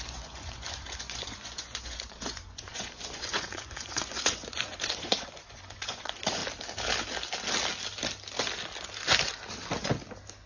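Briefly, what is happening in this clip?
Plastic poly mailer bag crinkling and rustling as it is pulled off a cardboard box, in irregular bursts with a few sharper crackles.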